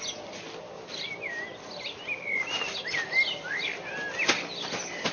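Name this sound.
birds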